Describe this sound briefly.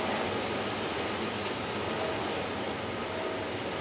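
Boeing 777-300ER's twin GE90 turbofan engines at taxi power as the airliner rolls along the runway: a steady jet rush with a faint whine, fading slowly as it moves away.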